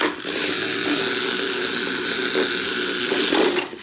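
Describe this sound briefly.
Small electric motors of toy remote-control battle robots (Hexbug BattleBots) whirring steadily as they drive and push each other, with several sharp plastic knocks as they collide.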